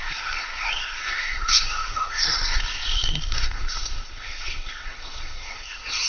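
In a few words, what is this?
birds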